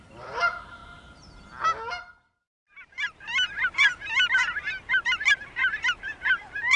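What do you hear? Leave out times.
Brant geese calling in a dense, overlapping chorus.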